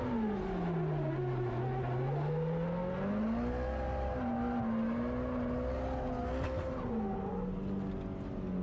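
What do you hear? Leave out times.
Nissan Silvia S15 drift car's engine heard from inside the cabin.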